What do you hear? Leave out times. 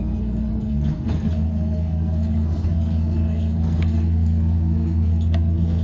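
Blue Bird Vision school bus under way, heard from inside the passenger cabin.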